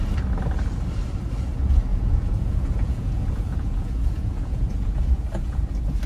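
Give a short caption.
Car driving, with a steady low road and engine rumble and a few light knocks from the road.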